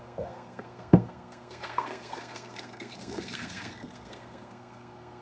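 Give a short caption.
Water running from a kitchen faucet and splashing over hands and into a plastic container as it is rinsed and filled, with irregular knocks and splashes of the container against the tap and sink. A faint steady hum runs underneath.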